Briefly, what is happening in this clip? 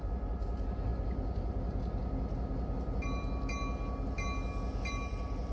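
A diesel locomotive approaches and passes close by, its engine running loud and steady.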